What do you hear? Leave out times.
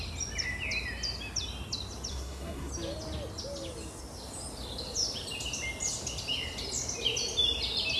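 A chorus of songbirds singing in a spring woodland: many overlapping chirps, trills and whistles.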